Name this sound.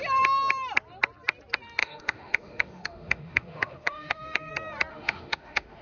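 clapping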